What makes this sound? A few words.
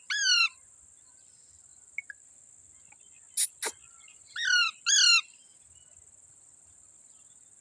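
parakeet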